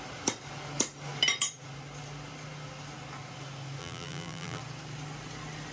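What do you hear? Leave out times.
Hammer striking the metal of a Fiat 640 tractor clutch disc: sharp metallic taps in small groups of two or three.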